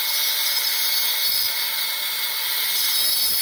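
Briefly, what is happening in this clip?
Dental surgical equipment running in the operatory: a steady high-pitched hiss with a faint whine.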